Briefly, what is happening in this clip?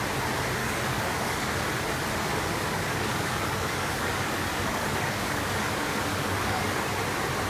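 Steady rush of a thin, fast sheet of pumped water flowing up the slope of an indoor surf simulator (wave machine); an even, unbroken noise with no pauses.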